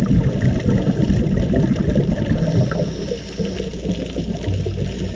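Muffled underwater noise picked up by a camera in a waterproof housing: a low, uneven rumble and slosh of moving water, with scattered faint clicks.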